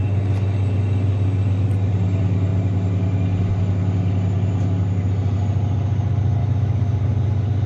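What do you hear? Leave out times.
A riverboat's diesel engine running steadily at cruising speed, a deep, even hum, over a constant hiss of water and wind.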